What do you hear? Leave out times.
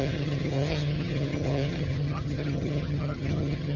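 Kawasaki Zephyr 750's air-cooled inline-four running through an aftermarket Kamikaze exhaust and being revved over and over.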